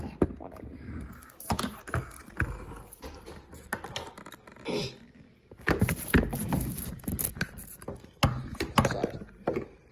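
Handling noise on a phone's microphone: irregular knocks, taps and rubbing as the phone is picked up, moved about and propped against other objects, with a louder stretch of scraping and bumping about six seconds in.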